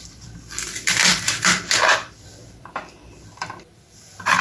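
Kitchen knife chopping onion flower stalks against a plastic cutting board. A quick run of about five cuts starts about a second in, followed by a few single knocks further apart.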